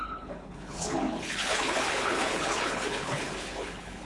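Toilet flushing: a rush of water that starts about a second in, is loudest through the middle and dies away near the end.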